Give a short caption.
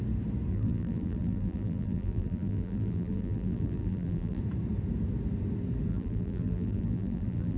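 Steady cabin noise of a jet airliner descending on approach to land: a constant low rumble of engines and rushing air, with faint steady hum tones over it.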